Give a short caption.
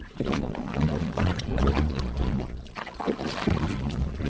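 Wind buffeting the microphone and choppy sea water sloshing and slapping against a small open boat's hull, with scattered knocks throughout.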